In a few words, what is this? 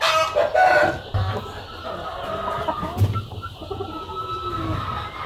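rooster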